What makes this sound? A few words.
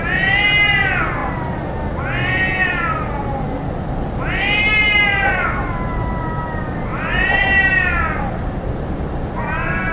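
cat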